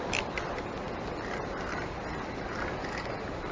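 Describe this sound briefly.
Handling noise close to the action camera's microphone.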